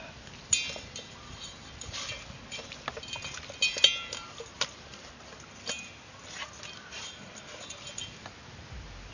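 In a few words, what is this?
washing water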